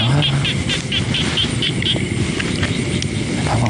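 A calling insect chirping rapidly and high, about four chirps a second, stopping about two seconds in, over a steady low rumble.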